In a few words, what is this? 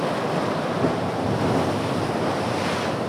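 ocean waves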